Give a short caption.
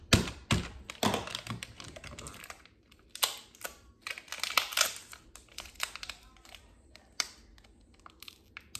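Plastic packaging on a slime container being handled and torn open by hand.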